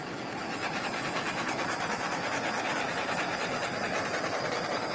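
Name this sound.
gas torch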